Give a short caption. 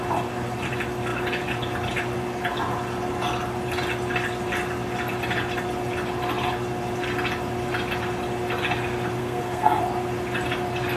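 Reef aquarium water trickling and dripping, with many small irregular splashes, over a steady hum from the tank's running pumps.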